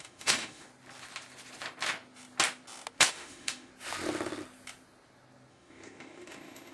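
A run of sharp, irregular knocks and clicks, several of them loud, over a faint steady hum; they stop about two-thirds of the way through.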